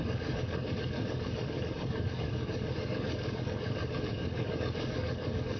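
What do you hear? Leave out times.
A boat's engine running steadily, heard from on board: a constant loud drone that does not change.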